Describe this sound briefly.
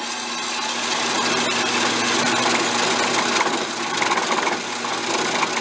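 Central Machinery 7x12 horizontal metal-cutting bandsaw running and cutting through a rectangular steel tube, with bad vibration in the blade.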